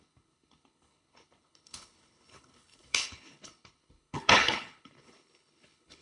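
A small cardboard box being torn open by hand: scattered crackles and rips of cardboard and paper, the loudest a rip about four and a half seconds in.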